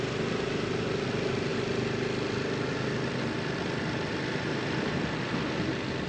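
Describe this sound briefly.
Honda Super Cub 110 Pro's small single-cylinder four-stroke engine running steadily, under an even hiss of wind and road noise.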